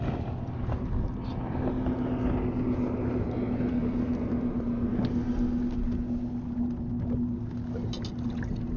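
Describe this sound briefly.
Wind on the microphone and a low rumble on a bass boat.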